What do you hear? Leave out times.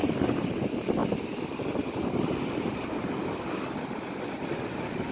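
Sea surf breaking and washing over a rocky shore: a steady rushing noise with a few louder crashes.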